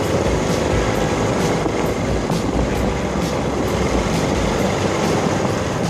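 Motorbike running along a road while being ridden, with wind buffeting the microphone in irregular low thumps.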